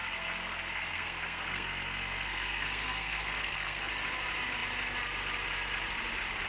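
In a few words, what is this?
wheel loader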